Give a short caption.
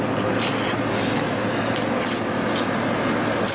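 Steady machine hum holding several even tones, under which a man quietly chews a mouthful of pizza.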